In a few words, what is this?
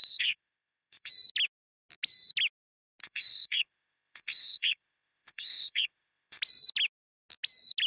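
bird call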